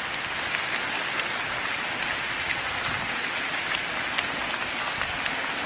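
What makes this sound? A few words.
rain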